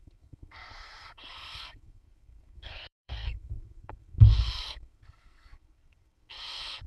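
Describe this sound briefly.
Barn owl chicks giving hissing begging calls.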